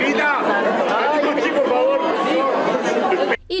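Many voices talking over one another in a steady babble of chatter. It cuts off abruptly near the end, and a single voice starts narrating.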